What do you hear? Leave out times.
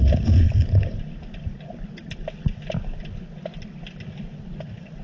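Scuba diver breathing through a regulator underwater, heard from a head-mounted camera: three long exhalations of rumbling bubbles, with quieter inhalation stretches between them. Scattered clicks run throughout.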